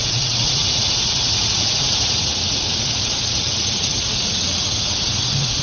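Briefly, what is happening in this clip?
Steady chorus of cicadas and crickets, a dense high hiss that holds level throughout, over a low rumble of distant traffic.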